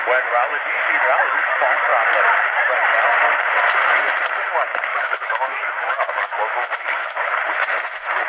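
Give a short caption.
Vigurtime VT-16 kit radio playing an AM broadcast station near the top of the medium-wave band, a talking voice coming through its small speaker thin and without bass.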